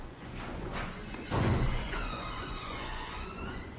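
A room full of people sitting back down on chamber seats: shuffling, with a thump about one and a half seconds in, then a drawn-out creak or squeak lasting about a second and a half, over a low hum.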